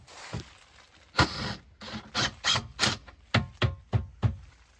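Cordless drill driving screws into the wooden speaker box, a short run and then a louder burst, followed by a series of sharp knocks about three a second.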